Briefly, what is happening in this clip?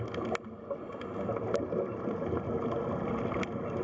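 Underwater water noise.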